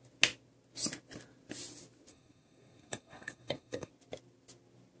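Fingernails tapping on a glass perfume bottle that is filled with liquid: about eight light, scattered taps and clicks with a brief rub near two seconds in. The full bottle gives dull taps rather than a hollow glass ring.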